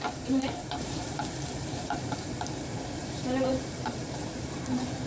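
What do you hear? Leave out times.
Minced garlic sizzling in hot oil in a nonstick frying pan, being browned.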